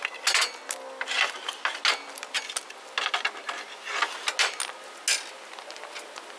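Steel ramp heads on wooden plank ramps clanking and clattering against a trailer's steel gate as the ramps are unhooked and lifted off, a scattered run of sharp metal clinks and knocks that ends about five seconds in.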